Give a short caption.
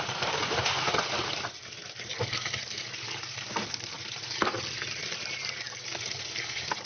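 Water gushing steadily from a top-loading washing machine's fill into the drum, splashing onto a soapy load of clothes.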